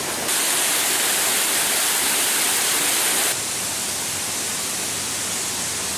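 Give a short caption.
Waterfall rushing.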